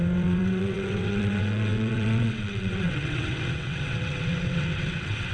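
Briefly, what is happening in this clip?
Honda CRX four-cylinder engine driven hard on a race track.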